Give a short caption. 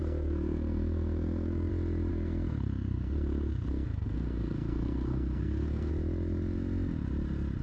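KTM 350 EXC-F's single-cylinder four-stroke engine running under load along a dirt trail, heard from on the bike.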